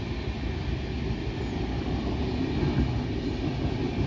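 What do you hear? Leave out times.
Electric locomotive and passenger coaches of an express train passing close by at speed.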